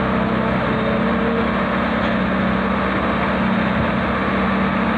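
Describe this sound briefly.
Wheeled excavator's diesel engine running under load as it digs and swings.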